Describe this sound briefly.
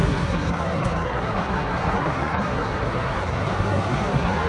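Freight train of loaded double-deck car-carrier wagons passing close by.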